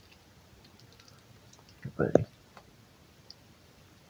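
Baby striped skunk chewing at hard food pellets: faint, scattered small clicks and crunches.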